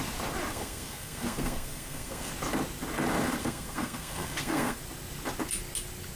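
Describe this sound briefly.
Four electric fans running together at medium speed: a Lasko high-velocity floor fan and Lasko, Pelonis and vintage Holmes box fans, giving a steady rush of air with a faint hum. Over it come scattered knocks, clicks and bursts of rustling as someone moves about on a bed.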